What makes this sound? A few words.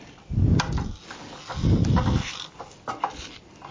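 tin snips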